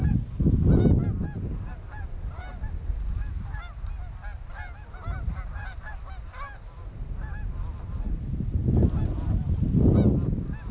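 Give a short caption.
Canada geese honking over and over as a flock comes in toward the decoys.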